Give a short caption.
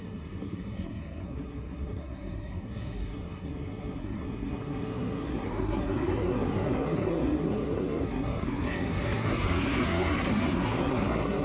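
A train running at the station.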